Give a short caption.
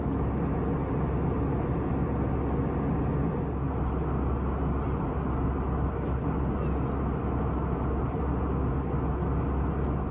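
Steady roar of a jet airliner's cabin in cruise: engine and airflow noise heard from a window seat beside the wing and engine.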